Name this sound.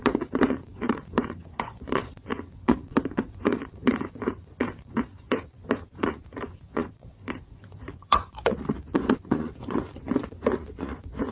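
chewing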